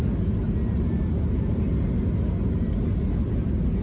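Cabin noise of a Boeing 737 MAX 8 airliner on its landing rollout, with spoilers deployed: a loud, steady low rumble heard from inside the cabin.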